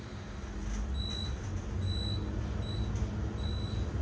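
A high-speed traction elevator cab descending at about 700 feet per minute, with a low rumble and rush that grows about a second in as the car picks up speed, then holds steady. Faint short high beeps repeat somewhat less than a second apart.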